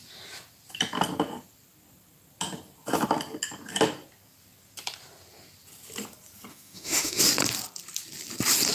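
Irregular bursts of rustling and light clicking and clattering from small objects being handled, loudest near the end.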